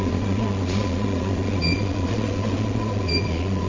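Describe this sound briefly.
Steady low electrical hum, with about six faint short beeps and a few light clicks as keys are pressed on the electrolyte analyzer's membrane keypad.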